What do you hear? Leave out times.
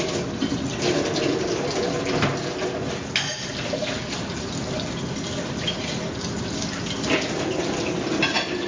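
Kitchen tap running into a stainless-steel sink while dishes are washed by hand, with a few sharp clinks of crockery.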